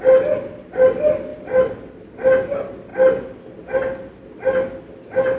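A dog barking over and over in a steady rhythm, about three barks every two seconds.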